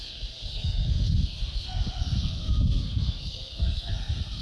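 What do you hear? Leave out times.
A dense chorus of many small birds chirping.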